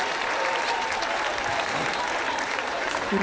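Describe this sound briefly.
Large audience applauding steadily, a dense patter of many hands clapping.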